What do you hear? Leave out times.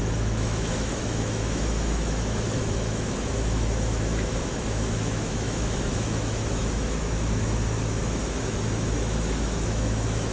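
A motor yacht's engines running steadily while it cruises: a loud low drone with a slow, regular throb, under a steady rush of wind and water.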